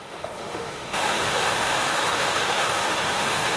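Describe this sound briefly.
Chicken kababs cooking in masala gravy in a frying pan.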